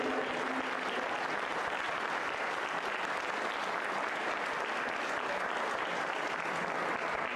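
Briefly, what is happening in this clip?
Audience applauding as a choral and instrumental piece ends.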